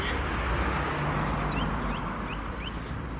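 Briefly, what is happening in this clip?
Busy urban ambience while walking.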